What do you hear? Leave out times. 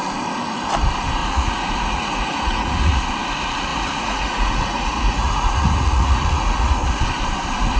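Buttered toast frying in a pan over a gas stove flame turned low.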